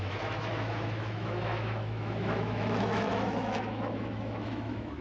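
Jet engine roar from a formation of aerobatic jets flying past, swelling to its loudest midway and easing off toward the end.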